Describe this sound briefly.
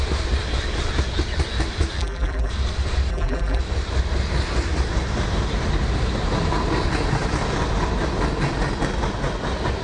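Freight train of gondola cars rolling past close by.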